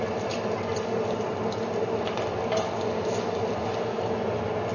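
Bacon sizzling in a frying pan, a steady crackle with scattered small pops of fat, over a steady low hum.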